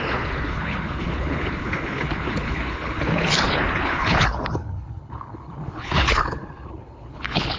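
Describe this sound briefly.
Rushing white water and splashing of a kayak being paddled through rapids, close to a boat-mounted camera, with wind buffeting the microphone.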